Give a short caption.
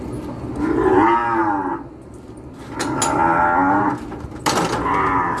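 Weaned calves mooing in a cattle handling chute.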